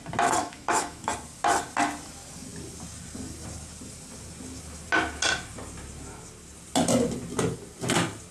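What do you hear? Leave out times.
Kitchen clatter at a cooking pot: a glass pot lid is handled and set back on, and a quick run of sharp knocks comes as a wooden utensil scrapes peeled garlic and shallots off a wooden cutting board into the pot.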